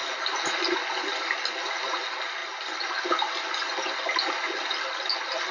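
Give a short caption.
Steady running and splashing water, a continuous rush dotted with many small droplet splashes.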